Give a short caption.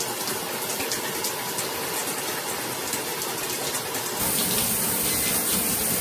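TOTO handheld shower head spraying water onto a hand and the tiled wall.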